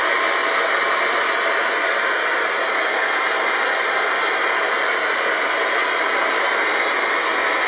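Steady, loud radio static hiss from a spirit box, the white-noise radio sweep used to listen for spirit voices.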